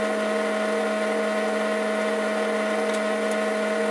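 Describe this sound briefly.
Boxford lathe running, with a steady whine from its motor and gearing as it comes up to speed.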